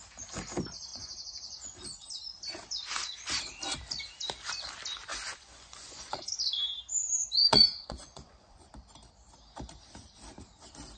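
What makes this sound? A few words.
plastic bag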